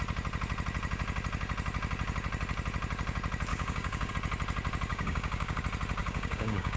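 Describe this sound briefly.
Engine running steadily and noisily with a rapid, even chugging beat.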